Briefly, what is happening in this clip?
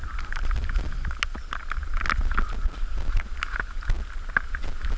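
Mountain bike descending a wet dirt trail: tyres on wet dirt and a steady wind rumble on the microphone, with frequent clicks and rattles as the bike jolts over rocks and roots.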